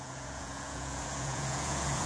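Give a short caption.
Green-roofed public light bus (minibus) engine running as it comes up and drives past.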